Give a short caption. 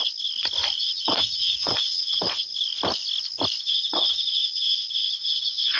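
Crickets chirping steadily.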